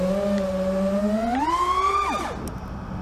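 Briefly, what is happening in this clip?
FPV freestyle quadcopter's brushless motors whining, the pitch rising and falling with the throttle.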